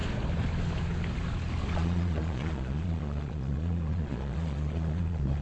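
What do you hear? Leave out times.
Yamaha jet ski engine running at low speed with a steady hum, water splashing along the hull and wind buffeting the microphone.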